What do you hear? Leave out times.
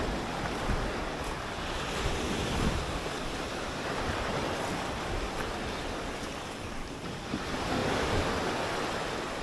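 Small waves washing onto a sandy, pebbly shore.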